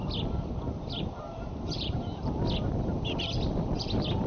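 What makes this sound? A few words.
bird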